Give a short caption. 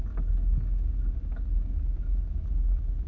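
Off-road 4x4 driving slowly along a rutted dirt trail, heard from a camera mounted on its hood: a steady low rumble of engine and tyres with frequent light rattles and knocks as the vehicle bounces over the ruts.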